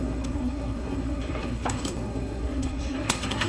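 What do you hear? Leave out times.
A few clinks of tableware over a steady low hum.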